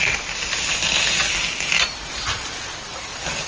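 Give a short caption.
A hairbrush stroking through the long hair of a mannequin head: soft, faint brushing swishes.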